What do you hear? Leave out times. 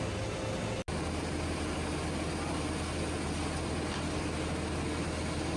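Hydraulic leather cutting press (clicker press) running.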